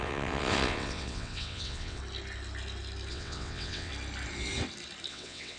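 Water running and splashing in a toilet, over a low steady drone that cuts off abruptly about four and a half seconds in.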